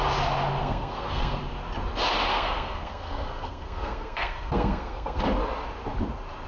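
Several sudden bangs and knocks in a large echoing hall: two louder ones about half a second and two seconds in, each trailing off, then a few sharper short knocks between four and six seconds in.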